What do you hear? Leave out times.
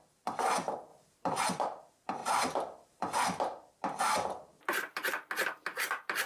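Metal hand plane taking repeated shavings off a dense Brazilian bulletwood handle blank, one scraping swish per stroke.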